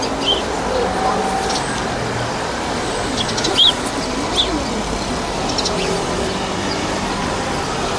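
Outdoor city ambience: a steady low background of street noise and distant voices, with short, high bird chirps now and then, the loudest about three and a half seconds in.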